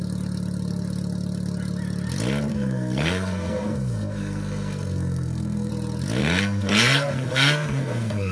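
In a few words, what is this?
car exhaust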